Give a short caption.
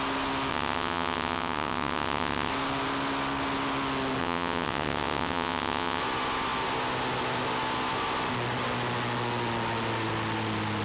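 Vehicle engine running at cruising speed on a gravel road, under heavy road and wind noise.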